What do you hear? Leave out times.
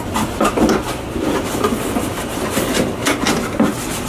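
Cardboard packing box being handled and lifted: scraping and rustling of the cardboard, with a few sharp knocks scattered through.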